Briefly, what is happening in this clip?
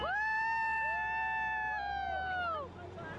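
A low, steady rumble from the Amphicar's engine as the car rolls off the launch ramp into the water.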